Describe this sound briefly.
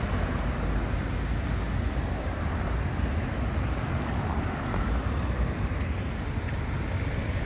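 Road traffic: cars and a truck passing on a city avenue, a steady rumble of engines and tyres.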